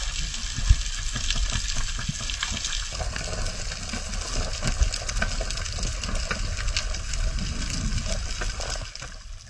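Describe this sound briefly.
Underwater ambience on a coral reef: a constant fine crackle, typical of reef sound, over a low rush of water moving past the camera.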